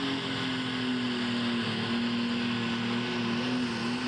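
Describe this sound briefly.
Pro stock pulling tractor's diesel engine running flat out under full load down the pulling track, a steady, loud engine tone.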